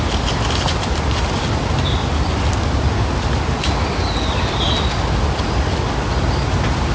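Forest ambience: a steady rush of wind with a low rumble, a few short bird chirps scattered through, and a few sharp clicks like twigs snapping.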